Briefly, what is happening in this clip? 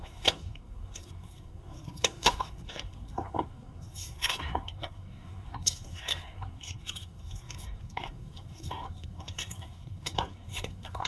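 Hands handling and pressing a fabric step-riser safety panel onto a Velcro strip on an aluminium RV entry step: scattered, irregular light clicks, taps and rustles as it is set in place.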